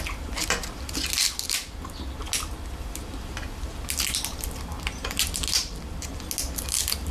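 Snow crab leg shells cracking and snapping as they are broken apart by hand to get at the meat: scattered sharp clicks and crackles, some in quick clusters.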